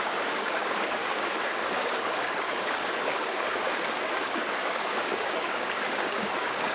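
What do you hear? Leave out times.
Water of a rocky stream flowing over stones, a steady even rush with no let-up.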